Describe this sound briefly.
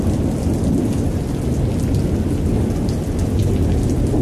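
Thunderstorm: steady heavy rain with sharp drop ticks.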